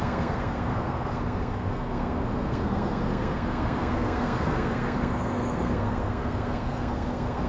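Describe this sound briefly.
Car driving on city streets.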